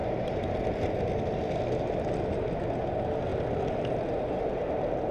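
Model train running on its track, heard close up from a car in the train: a steady running noise of wheels rolling on the rails and the drive gear, even throughout.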